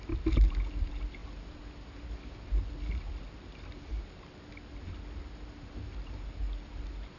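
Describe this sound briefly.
Kayak afloat on open ocean: low rumble of wind and water on the microphone.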